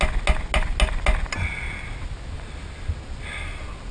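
Rubber mallet tapping a wooden block held against a cotter pin leg, bending it flush against the castle nut on a propeller shaft. Quick, evenly spaced taps, about four a second, that stop about one and a half seconds in.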